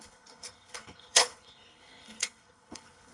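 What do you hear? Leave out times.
Handling noise.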